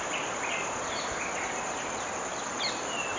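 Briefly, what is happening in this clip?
Outdoor ambience of a steady, high insect drone, like crickets or cicadas, with repeated short, falling bird chirps throughout.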